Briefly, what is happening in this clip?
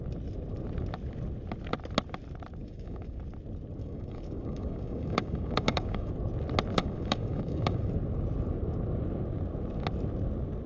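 Mountain bike running down a rocky dirt singletrack: a steady low rumble of tyres and air over the microphone.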